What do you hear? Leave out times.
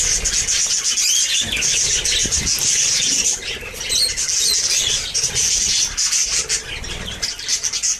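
A flock of budgerigars chattering and warbling continuously in fast, busy trills, with wing flutters among them.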